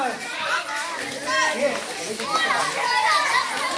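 Many children talking and calling out over one another, several high voices at once.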